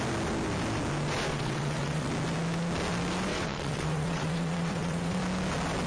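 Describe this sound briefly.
Banger-racing car's engine heard loud from inside the cabin, revving up and easing off lap after lap over heavy road and wind noise.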